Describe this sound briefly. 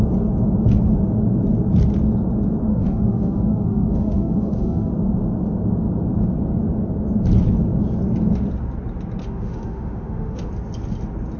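Road and engine noise heard from inside a moving car: a steady low rumble of tyres on rough, patched pavement, with scattered light clicks and rattles.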